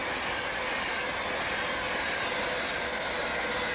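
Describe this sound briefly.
An Avanti West Coast Class 390 Pendolino electric train passing through a station at speed, its rolling noise and whine falling slowly in pitch and fading away.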